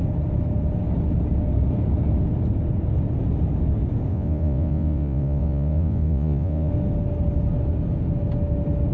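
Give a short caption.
Heavy truck's diesel engine and road noise heard inside the cab while cruising at steady highway speed: a constant low rumble with a steady drone.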